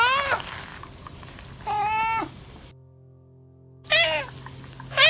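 A domestic cat meowing four times, each meow rising and then falling in pitch. A faint high steady whine sits behind the meows, and there is a second of near silence midway.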